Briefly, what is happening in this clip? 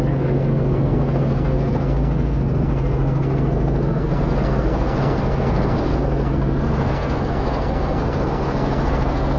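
Helicopter running steadily.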